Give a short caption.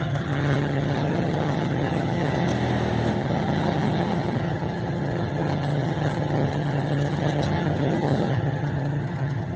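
Engine of an off-road utility vehicle running as it drives along a dirt trail, its pitch rising and falling repeatedly with the throttle.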